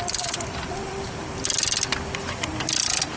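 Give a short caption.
Socket ratchet wrench clicking in short bursts on each return stroke as a 17 mm brake caliper mounting bolt is backed out.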